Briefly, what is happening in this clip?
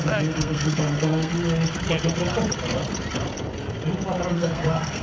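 A voice talking over the steady running of a taxiing Grumman Ag Cat biplane's radial engine at low power.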